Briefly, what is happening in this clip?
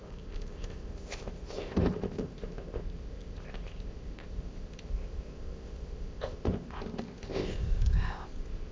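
Close-miked eating: wet chewing, mouth smacks and slurps of cheese-sauced instant fried noodles, as many short sharp clicks.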